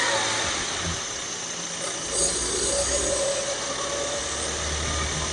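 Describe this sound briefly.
Supercharged 3.0 V6 of a 2016 Audi S4 with a Stage 1 tune and aftermarket intake, heard close to the engine.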